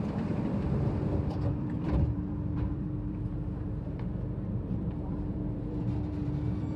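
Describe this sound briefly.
Door-closing warning of an Alstom Metropolitan C830C train.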